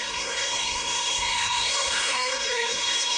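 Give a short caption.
Small high-revving model engines of F2D control-line combat planes whining as the planes circle.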